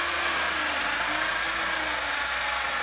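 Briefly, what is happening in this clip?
Cordless drill running in long steady spells with a whine whose pitch sags under load, driving screws into an aluminium kitchen cabinet frame.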